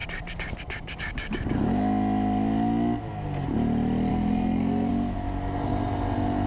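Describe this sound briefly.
Honda Grom's 125 cc single-cylinder engine running while riding.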